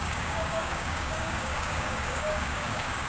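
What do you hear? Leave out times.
Steady background hiss with a low hum underneath.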